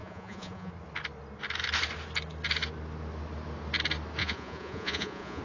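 A small bird's beak pecking at bread crumbs on a corrugated metal sheet: a string of sharp, irregular taps with a quick cluster about one and a half seconds in, over a steady low background hum.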